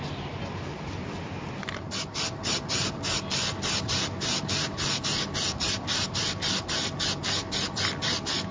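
Aerosol spray can of flat black paint hissing in a rapid pulsing rhythm, about four pulses a second, as a coat goes on; it starts about one and a half seconds in and stops just before a sharp click at the very end.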